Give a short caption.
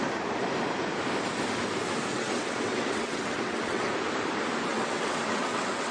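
Freight train's cars rolling past at speed.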